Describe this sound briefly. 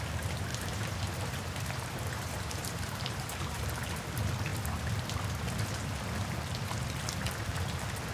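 Steady rain falling on a porch roof, with scattered drops tapping and a low rumble underneath.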